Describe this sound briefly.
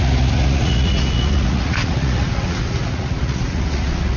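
Close-range street traffic.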